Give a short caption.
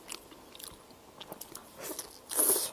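Close-miked eating of braised pork knuckle: biting and chewing the meat and skin.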